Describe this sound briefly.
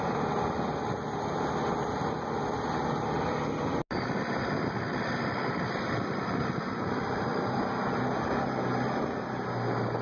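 Long-tail boat's engine running steadily with the boat under way.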